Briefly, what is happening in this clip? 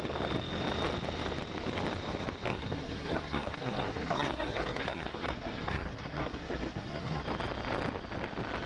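Motorcycle riding at a steady cruise: wind rushing over the microphone mixed with the Honda VFR800's V4 engine running evenly, with a faint wavering high whine over the top.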